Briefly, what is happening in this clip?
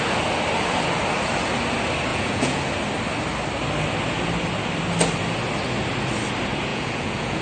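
Steady noise of city road traffic.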